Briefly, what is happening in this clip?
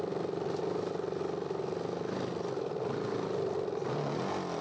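Dirt bike engine running while being ridden, its note mostly steady and dipping briefly a few times as the throttle eases.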